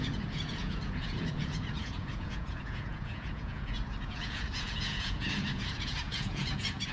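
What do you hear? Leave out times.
Gulls and other waterbirds calling repeatedly over open canal water.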